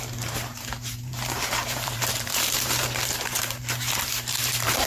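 Paper burger wrapper crinkling and rustling as a fast-food burger is unwrapped and handled. The crackling is busiest in the second half, with one sharp crackle near the end, over a faint steady low hum.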